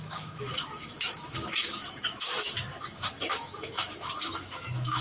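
Wet chewing, lip-smacking and finger-licking while fried chicken is eaten by hand: scattered irregular clicks and squelches, the loudest about two and a half seconds in.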